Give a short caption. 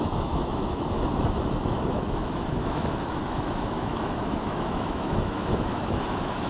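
Ocean surf breaking and its wash running up the beach.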